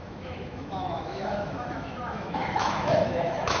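Background voices of people talking, with a sharp knock near the end as the sepak takraw ball is kicked.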